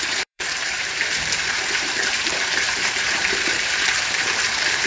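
Otowa Waterfall's thin streams of water falling steadily from the stone ledge into the pool below, a continuous splashing hiss. The sound drops out for an instant about half a second in.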